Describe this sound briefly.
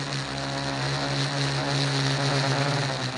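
A tricopter's three electric motors and propellers whirring, heard from its onboard camera.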